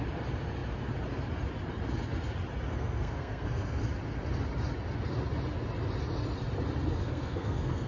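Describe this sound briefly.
Freight train of empty flatcars rolling past at trackside, its wheels on the rails making a steady rumble.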